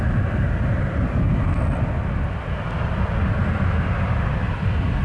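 Boeing 737-800's CFM56 jet engines heard from a distance on the runway: a steady low rumble with a hiss over it.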